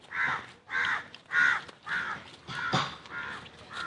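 A run of about six harsh animal calls, evenly spaced at roughly two a second.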